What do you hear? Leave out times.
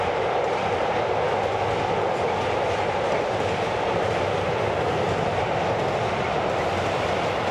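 Long intermodal freight train of container wagons rolling past over a steel arch bridge: a steady rolling noise of the wagons' wheels on the rails.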